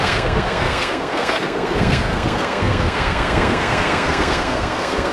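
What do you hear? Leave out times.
Wind buffeting the microphone over the rush of shallow surf, rising and falling in uneven surges.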